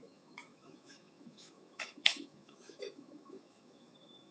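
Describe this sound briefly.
Plates being handled on a kitchen counter.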